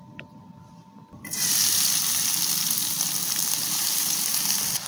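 Sliced red onions dropped into hot oil in a wok, starting a loud sizzle about one and a half seconds in that drops back just before the end.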